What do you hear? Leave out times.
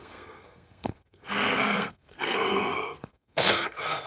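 A man gasping and sobbing in exaggerated distress: four loud, breathy bursts, the first with a short falling cry.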